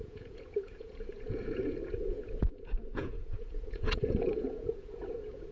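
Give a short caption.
Muffled underwater sound picked up by a camera held just below the surface while snorkelling.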